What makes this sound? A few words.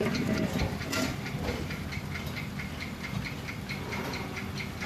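clock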